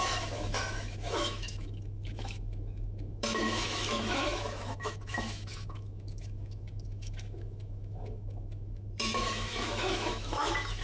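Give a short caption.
A metal slotted spoon scraping and clinking against the rims of a steel stock pot and a nonstick pot as chunks of boiled meat are lifted out of broth and dropped in, with short wet splashes of dripping broth. The clinks are scattered irregularly.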